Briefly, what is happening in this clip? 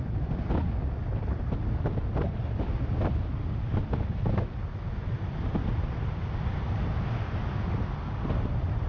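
Wind buffeting an action camera's microphone on a fast downhill bike descent, a heavy low rumble, with irregular knocks and rattles from the bike over the road.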